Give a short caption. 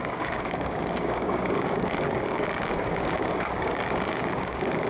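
Vehicle driving at low speed over a rutted, stony dirt road, heard from inside the cabin: a steady rumble and rattle of tyres and suspension on the rough surface.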